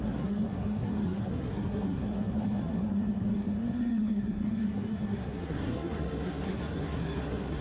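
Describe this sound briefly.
Twin General Electric F414 turbofan engines of an EA-18G Growler running on the carrier deck, heard from the cockpit.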